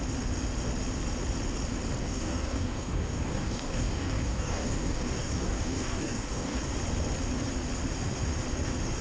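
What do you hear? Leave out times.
Steady wind noise on the microphone and tyre rumble from a mountain bike rolling downhill on a rough country road.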